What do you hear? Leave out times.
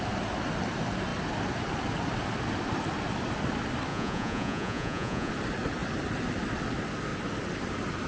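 Rain-swollen creek of muddy runoff rushing and splashing over rocks, a steady, even rush of water.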